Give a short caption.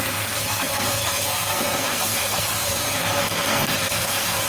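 Rice-flour coconut poori deep-frying in hot oil.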